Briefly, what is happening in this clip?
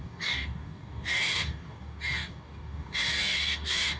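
Eurasian jay giving harsh, rasping screeches, about a dozen in quick succession with short pauses between them: alarm calls scolding a squirrel.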